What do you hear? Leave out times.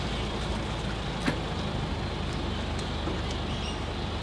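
Mitsubishi Pajero's engine running at a slow crawl as it tows a camper trailer forward at walking pace, with scattered light clicks.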